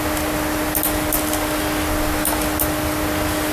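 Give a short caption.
Scattered sharp computer mouse clicks, single and in quick pairs, about nine in all, over a faint steady hum.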